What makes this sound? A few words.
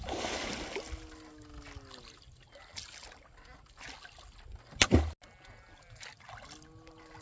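pole splashing water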